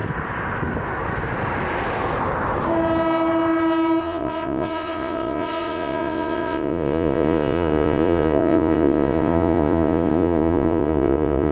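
Diesel freight locomotive approaching and sounding its horn in one long blast of about four seconds, starting about two and a half seconds in. The locomotive's engine and the rolling of the container wagons' wheels over the rails go on under and after it.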